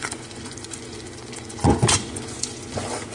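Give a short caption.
Slotted wooden spatula stirring thick pan gravy.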